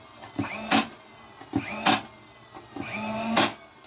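Cordless nail gun fastening an MDF panel: each time a short motor whir rises in pitch, then the shot lands with a sharp crack. This happens three times, roughly every second and a half.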